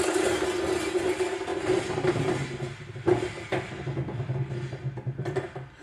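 Long microphone cable dragging and rubbing across interlocking plastic garage floor tiles: a rushing scrape that fades away over the first three seconds or so, with a few light knocks around the middle as the calibration microphone is set down on a stool.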